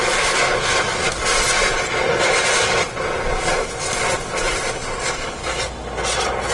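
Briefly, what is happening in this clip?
Oxy-acetylene cutting torch hissing as it burns through the steel rivets that hold an engine mount perch to the truck frame. The hiss wavers unevenly, with a few short dips.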